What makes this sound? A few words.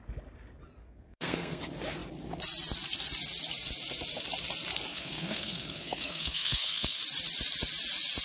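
frying pan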